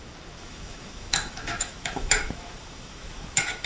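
Light metallic clinks of two adjustable wrenches knocking against each other and against a pair of nuts locked together on a bolt, a handful of scattered taps starting about a second in.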